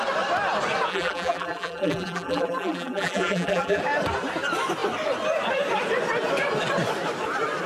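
A studio audience and panel laughing together, steady and unbroken, many voices overlapping into one long wave of laughter.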